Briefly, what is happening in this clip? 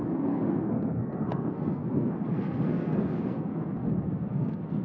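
Motorcycle on the move: the engine running under a steady rush of wind and road noise on the microphone.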